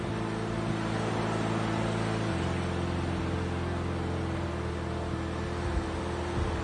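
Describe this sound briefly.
A steady low droning hum over a constant wash of noise.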